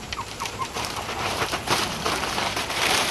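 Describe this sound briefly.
Plastic packaging crinkling and rustling as it is handled, in bursts. In the background a bird calls in quick runs of short repeated notes.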